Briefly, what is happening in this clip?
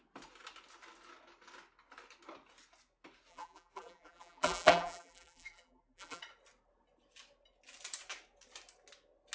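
Plastic cling wrap being handled: pulled from its box, torn and pressed over a plate of frozen dumplings, making crinkling and rustling with scattered small clicks and taps.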